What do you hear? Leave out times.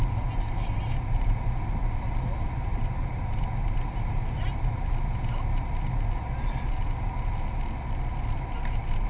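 Steady low rumble of a car's engine and tyre noise, heard from inside the cabin while driving on a paved road.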